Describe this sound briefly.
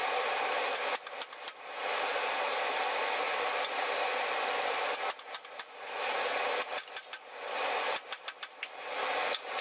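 Electric forge blower running with a steady whooshing hum, broken again and again by short gaps.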